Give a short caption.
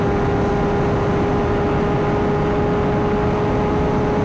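Suzuki GSX-R sportbike ridden flat out.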